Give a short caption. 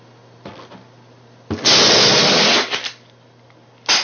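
A latex balloon blown up by mouth in several long breaths, with the rubber handled and rubbed.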